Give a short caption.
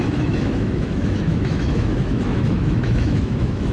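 A BNSF freight train rolls past, its wheels clicking steadily over the rail joints under a continuous rumble.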